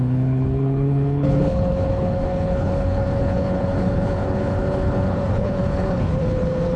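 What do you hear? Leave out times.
Suzuki GSX-R sport motorcycle engine running under way.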